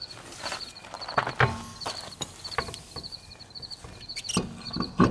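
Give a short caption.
A car wheel being put back on the hub and its lug nuts threaded on by hand: metal clinks and scuffs, with several dull knocks.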